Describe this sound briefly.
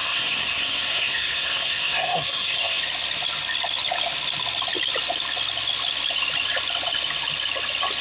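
Band sawmill running and sawing timber on a log carriage: a steady hiss.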